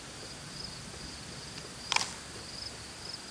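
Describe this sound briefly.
Night insects chirping in a steady, evenly pulsing high-pitched trill, broken by a few sharp clicks.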